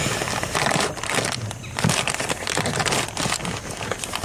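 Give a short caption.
Plastic soft-bait packets crinkling and rustling irregularly as they are handled and sorted through.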